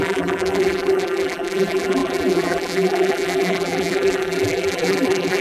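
Steady hum holding one constant tone over a faint hiss.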